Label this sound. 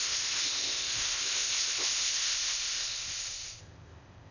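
air hose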